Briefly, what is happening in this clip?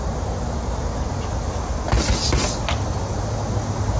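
Punches landing on a heavy bag in three quick bursts of about three hits each (jab, cross, hook).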